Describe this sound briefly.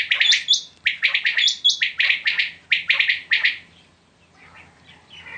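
Several caged common quail calling over and over, short chirping calls overlapping one another.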